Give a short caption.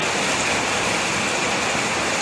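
Steady background hiss.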